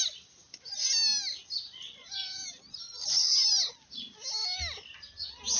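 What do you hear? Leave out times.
Newborn kittens mewing: many short, high-pitched cries, one after another, sometimes overlapping.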